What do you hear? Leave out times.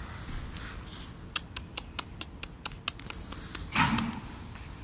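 Korat cat meowing.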